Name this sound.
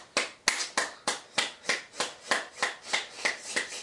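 clapping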